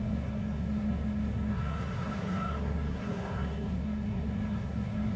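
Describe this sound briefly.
Kubota BX2660 sub-compact tractor's three-cylinder diesel engine running steadily as the tractor creeps across gravel.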